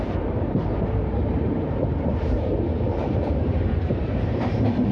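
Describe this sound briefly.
Passenger train running along the track: a steady rumble of wheels on rail, with the clickety-clack of scattered sharp clicks.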